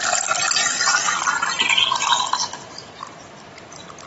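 Vinegar-and-water brine poured in a thin stream from a glass measuring jug into a glass jar of boiled eggs: a faint trickle and drip that fades out about two and a half seconds in.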